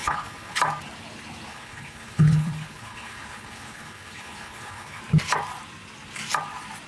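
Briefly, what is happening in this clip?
Chef's knife chopping unpeeled bananas on a wooden cutting board.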